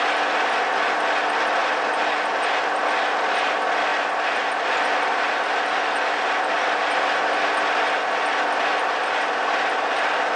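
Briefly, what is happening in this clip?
Case 1030 tractor's six-cylinder diesel engine running steadily under way, loud and even, heard from inside the cab.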